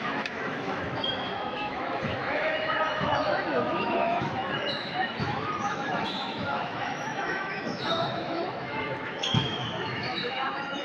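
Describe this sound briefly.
Basketball game in a large covered court: the ball bouncing on the hard floor among shouts and chatter from players and spectators, with the hall's echo.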